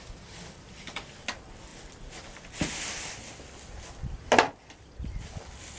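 Scattered clicks and rustling of straw bedding, with one loud, sharp knock about four and a half seconds in.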